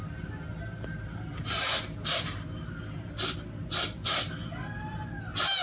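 A young man sobbing: about half a dozen sharp gasping, sniffling breaths, with a high wavering whimper near the end that breaks into the loudest gasp.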